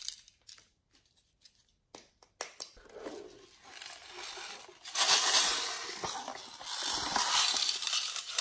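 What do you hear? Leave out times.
Hands handling small plastic slime add-in containers: scattered sharp clicks and snaps of plastic.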